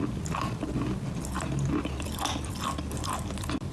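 Biting and chewing a dry, crumbly chalk-like block: a run of irregular crisp crunches.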